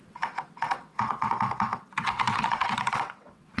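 Key presses on a Kinesis Advantage 360 split keyboard with Cherry MX Brown switches. A few separate keystrokes come first, then a fast run of clicking keys for about two seconds.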